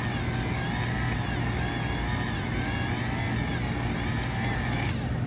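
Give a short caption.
Cuisinart stand mixer running, its flat beater churning thick choux pastry dough to work in a freshly added egg: a steady motor whine with a regular beat.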